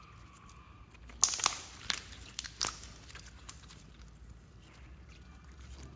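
Clear glitter slime being squeezed and stretched by hand, with a sudden burst of crackling about one and a half seconds in and a run of sharp clicks and crackles over the next two seconds, then quieter handling.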